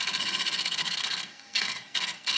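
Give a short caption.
Bowl gouge cutting across the face of a spinning mango-wood bowl blank on a wood lathe, a continuous shearing, scraping noise of wood being cut.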